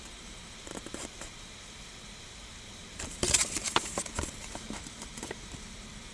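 Handling noise from a paper checklist and small plastic toys: scattered rustles and clicks, with a louder run of crackles from about three to four seconds in, as a hand passes close over the camera.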